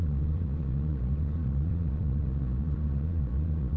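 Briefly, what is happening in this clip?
Jet airliner's engines and airflow heard from inside the passenger cabin.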